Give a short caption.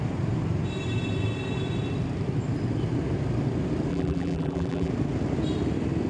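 Motorcycle riding in congested scooter traffic: a steady run of engine and road noise, with several short horn honks from nearby vehicles.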